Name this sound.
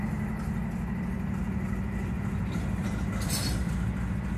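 diesel locomotive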